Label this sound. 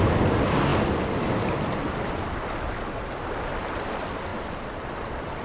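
ocean waves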